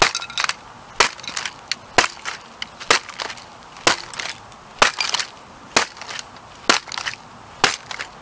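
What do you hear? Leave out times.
Sneaker stamping repeatedly on a plastic Ferrari model car on asphalt.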